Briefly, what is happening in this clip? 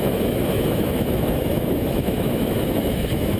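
Steady low rumble of a moving motorbike filmed from on board, with its engine running and wind on the GoPro's microphone, in city scooter traffic.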